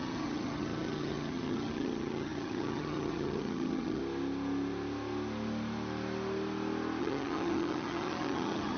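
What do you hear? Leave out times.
Modified Chevrolet LS1 V8 (CNC-ported heads, COMP cam, FAST intake and throttle body) in a Gen 4 Camaro, run under load on a chassis dyno.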